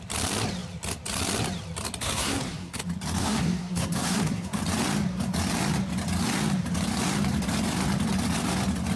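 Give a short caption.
Roots-supercharged V8 of a blown drag boat running out of the water with an uneven, loping beat.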